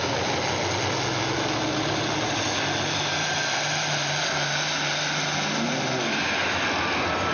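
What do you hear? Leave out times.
Competition pulling vehicle's engine running hard under load through a pull, loud and steady.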